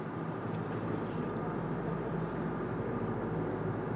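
A boat engine runs with a steady drone over wind and water noise, with a few faint, short, high bird calls.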